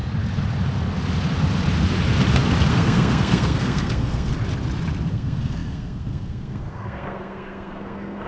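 Radial-engined propeller warbird passing: the engine noise swells to its loudest about two and a half seconds in, then fades. A steadier engine drone with a clear tone is left near the end.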